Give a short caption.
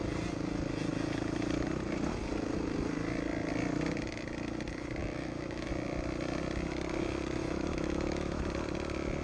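Dirt bike engine running while riding a rough trail, its note rising and falling with the throttle.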